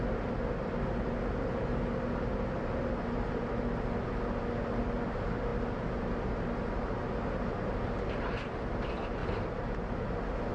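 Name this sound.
gatling gun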